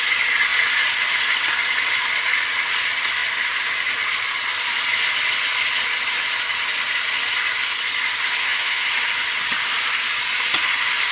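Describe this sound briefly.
Pieces of pork tenderloin sizzling steadily in hot oil in a stainless steel pot as they are browned, stirred with a spatula that now and then clicks against the pot.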